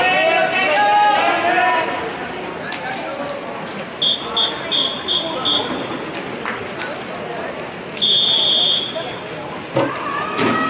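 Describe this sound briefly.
A referee's whistle at a swim meet: five short blasts in quick succession.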